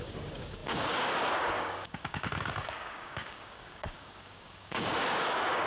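Battle gunfire on an old newsreel soundtrack: a loud blast about a second in, then a rapid burst of machine-gun fire, a couple of single shots, and a second loud blast near the end.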